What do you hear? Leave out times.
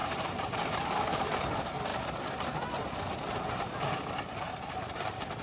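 Wooden-wheeled bullock cart rattling and clattering steadily along an asphalt road behind a bull at a brisk pace, with a motorbike's engine and wind noise mixed in.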